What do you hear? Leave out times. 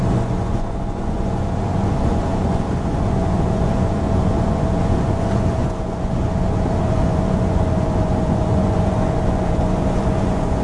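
2006 Ducati Monster 620's air-cooled L-twin engine running at a steady highway cruise, with wind rushing over the rider's microphone. A steady high note runs through it.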